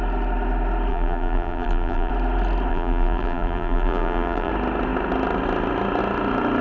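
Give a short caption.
Corven Triax 150 motorcycle's single-cylinder engine running under way.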